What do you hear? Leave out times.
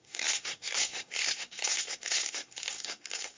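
Hands working slime.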